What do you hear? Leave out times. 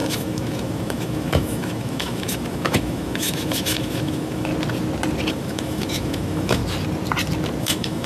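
Trading cards handled in a stack, slid and flicked over one another one at a time, giving scattered sharp clicks over a faint steady hum.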